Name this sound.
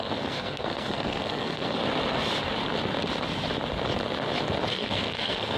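rain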